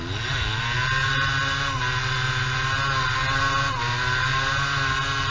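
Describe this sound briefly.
Small moped engine held at high revs through a burnout, with the rear tyre spinning in place.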